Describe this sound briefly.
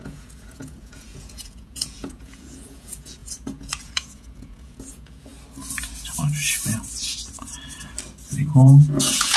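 Paper being folded by hand on a wooden table: intermittent crisp rustles, crinkles and short scrapes as fingers press and run along the creases, with quiet stretches between them.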